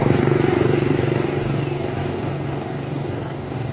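A motor vehicle engine running with a steady hum, growing gradually fainter.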